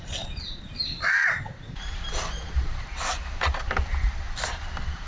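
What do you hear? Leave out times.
Crows cawing.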